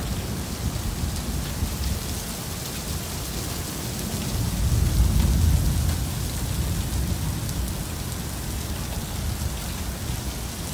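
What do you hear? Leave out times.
Heavy rain pouring down in a storm.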